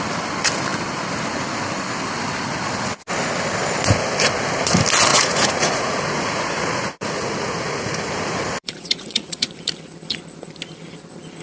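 Dry bamboo leaves and litter crackling and snapping as they are pushed aside by hand, over a steady hiss, broken by three brief dropouts. About eight and a half seconds in it turns quieter, with scattered light clicks and taps.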